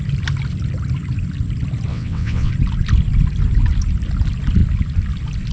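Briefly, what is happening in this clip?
Shallow floodwater running steadily across a dirt road.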